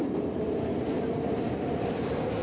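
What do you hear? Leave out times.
81-717-series metro train accelerating away from a station.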